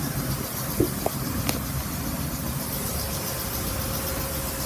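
Steady low rumble of street traffic, with a light knock about a second in and a sharp click shortly after. A faint steady whine joins about three seconds in.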